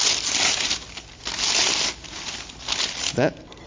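Wrapping paper being torn and crumpled off a gift box by hand, in a few crackling bursts. The loudest comes in the first second, with another about two seconds in.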